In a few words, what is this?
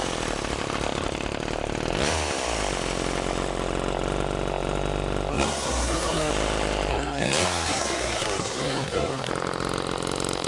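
chainsaw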